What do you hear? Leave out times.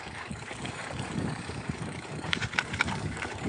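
Mountain bike riding down a rocky dirt trail: tyres crunching over gravel and loose stones, and the bike rattling with short clicks and knocks over the bumps.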